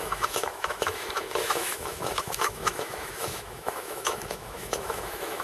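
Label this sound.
rustling leaves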